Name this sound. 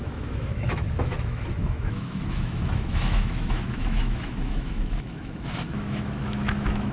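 shopping cart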